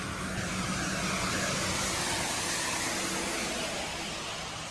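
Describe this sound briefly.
A lorry drives past on a wet road.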